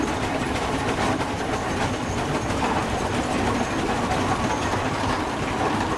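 Rumely OilPull tractor's kerosene-burning engine running steadily as the tractor moves.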